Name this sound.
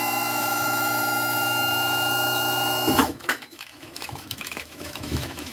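wheelchair lift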